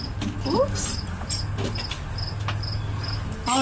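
A cricket chirping steadily, about two short high chirps a second, with a few faint knocks as a guitar is handled. A woman's voice starts loudly near the end.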